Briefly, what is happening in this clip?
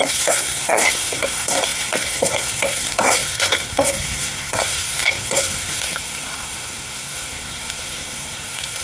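Sliced red onions frying in oil in a metal wok, a steady sizzle.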